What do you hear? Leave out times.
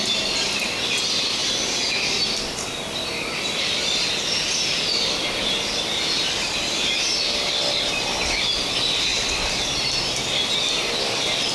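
Tropical woodland ambience: many birds and insects chirping steadily and densely, with a faint low hum underneath.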